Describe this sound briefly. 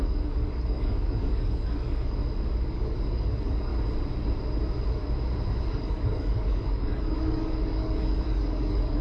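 HermeLijn low-floor tram running along street track, heard from inside the cab: a steady rumble of wheels and running gear under a constant high whine.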